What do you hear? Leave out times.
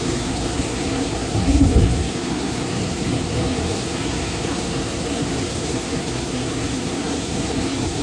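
NCS/Ryko Radius touchless car wash's spray arm blasting high-pressure water over a car during the top wash, a steady hiss of spray over a steady pump hum that shifts in pitch now and then.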